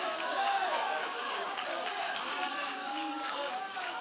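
Church congregation calling out praise, many voices overlapping at once with no single voice standing out.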